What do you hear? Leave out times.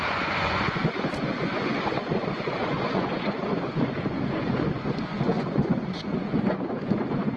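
Wind buffeting the microphone, a loud rushing noise that rises and falls.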